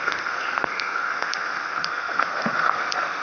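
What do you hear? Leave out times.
Light rain: scattered raindrops ticking sharply and irregularly.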